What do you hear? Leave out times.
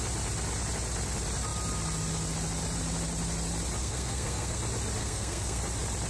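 Heavy diesel engine idling steadily, with a low hum that comes and goes several times.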